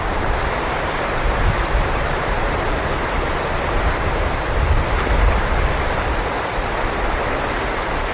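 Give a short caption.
Ishikari River water rushing where a tributary joins the main stream, a steady, even wash of flowing water.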